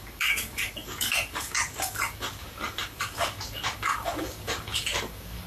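Close-up eating sounds: chewing and lip-smacking, with chopsticks and a spoon clicking against bowls and plates, a quick run of irregular small clicks and smacks, a louder one right at the start.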